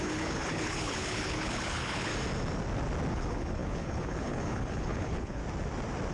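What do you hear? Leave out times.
Twin-turbocharged 5.0 Coyote V8 of a Ford F-150 accelerating.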